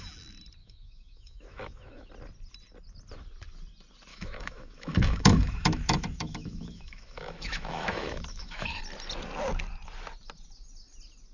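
A hooked fish being landed by hand from a canoe: scattered splashes, line and tackle handling, and knocks against the hull. The loudest splash comes about halfway through.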